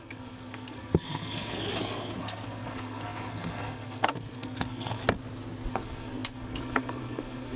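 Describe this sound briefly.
Motor-driven rotating drum screener for worm castings running with a steady hum, under scattered clicks and knocks.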